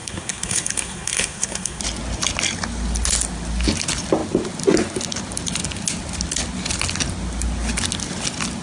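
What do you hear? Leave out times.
A blade cutting dry bar soap, with many crisp cracks and snaps as slivers come off.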